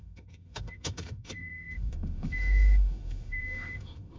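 A car's in-cabin warning chime beeping about once a second, each beep a steady high tone. Clicks and light knocks come before the beeping starts, and a low rumble near the middle is the loudest part.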